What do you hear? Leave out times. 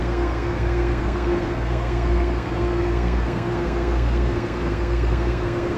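Steady in-cabin noise of an MTR Airport Express train: an even low rumble with a steady hum.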